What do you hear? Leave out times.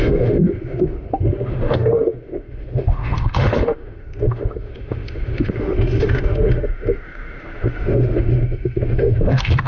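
Water gurgling and sloshing, muffled as heard through a GoPro's waterproof housing while snorkeling, with frequent short splashes and a low rumble.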